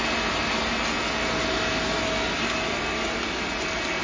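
Mori Seiki CL-20A CNC lathe running with a steady mechanical hum and whir, with faint constant tones over the noise.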